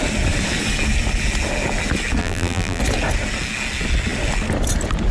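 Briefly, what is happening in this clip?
Evil Wreckoning mountain bike running fast down a dirt trail: tyres on the ground, a low rumble, and the chain and frame clattering in many small knocks.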